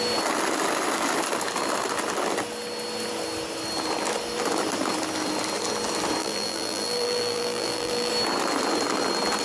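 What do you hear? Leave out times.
Bissell OnePass upright vacuum cleaner running, its motor giving a steady hum with a thin high whine.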